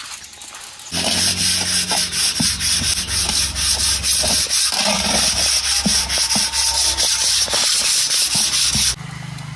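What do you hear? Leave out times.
A metal cooking pot scrubbed by hand.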